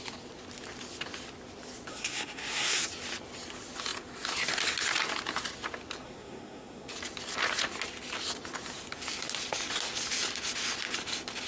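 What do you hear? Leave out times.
Paper rustling and crinkling as hands slide tags out of pockets and turn the stiff, layered pages of a handmade junk journal. Now and then there is a sharp paper snap or tap.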